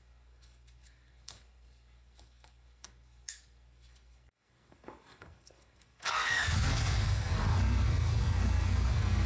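A few small clicks of the distributor connector being plugged back in. About six seconds in, a 2001 Acura Integra's four-cylinder engine starts abruptly and runs steadily: the first start on its new distributor cap and rotor.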